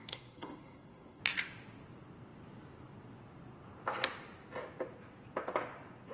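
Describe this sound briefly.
Steel gearbox gears and shaft clinking as they are handled and set down on a steel table.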